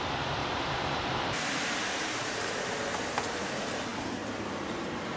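Steady background hiss with no distinct source. About a second in it turns brighter and thinner as the indoor room tone gives way to open air outside. One faint tick comes about halfway through.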